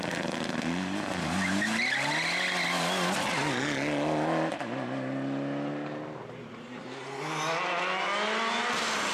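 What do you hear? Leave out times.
Several rally cars in turn driving hard through a tarmac bend: their engines rev up and drop back in pitch through the gear changes as each one passes, with tyre squeal.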